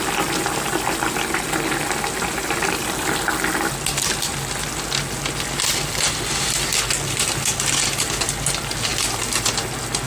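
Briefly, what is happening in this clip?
Pork belly simmering in adobo liquid in a lidded pan, bubbling with a steady soft hiss.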